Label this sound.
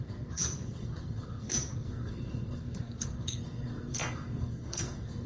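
casino chips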